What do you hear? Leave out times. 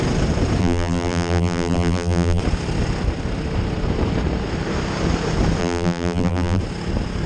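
Racing kart engine heard from an onboard camera on the kart, its pitch rising and falling repeatedly as the driver accelerates and lifts through the corners.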